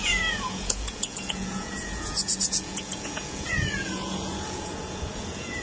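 A cat meowing: high meows that fall in pitch, one just after the start, another about four seconds in and a short one near the end.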